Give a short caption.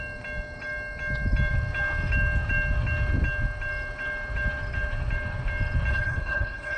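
Level-crossing warning bell ringing steadily while a VIA Rail passenger train approaches.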